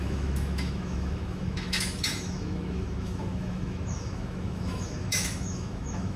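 A handful of sharp metallic clicks from a screwdriver working the bolts of a steel motorcycle rear-box bracket, the sharpest about two-thirds of the way through. Faint short bird chirps in the background.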